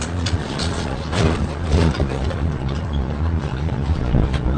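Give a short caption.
Tourist road train running along a country road, heard from its open-sided carriage: a steady low rumble of engine and tyres with short rattles and clicks from the carriage.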